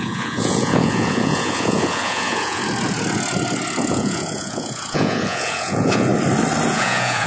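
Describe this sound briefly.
Mahindra tractor's diesel engine labouring under load as it hauls a loaded trailer through mud. The revs climb and fall again and again, with black smoke from the exhaust as it strains.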